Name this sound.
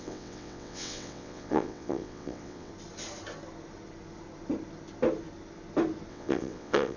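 wooden spoon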